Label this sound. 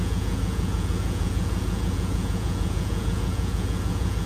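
truck engine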